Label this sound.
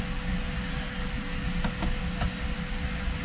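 fan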